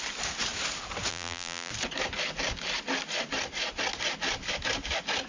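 Hand saw cutting through wood in steady back-and-forth strokes, the strokes quickening about one and a half seconds in.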